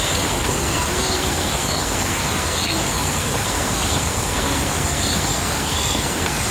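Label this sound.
birds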